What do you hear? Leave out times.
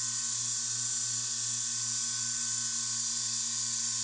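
Vacuum forming machine running through its cycle: a steady motor hum with a faint whine.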